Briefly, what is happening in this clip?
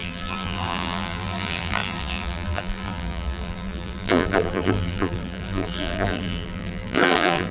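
A steel spoon stirring rice flour in a glass mixing bowl, scraping and clinking against the glass.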